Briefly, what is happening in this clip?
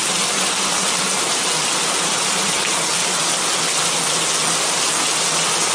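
Steady rain ambience: an even hiss of falling rain with faint scattered drop ticks and a low steady hum underneath, unchanging throughout.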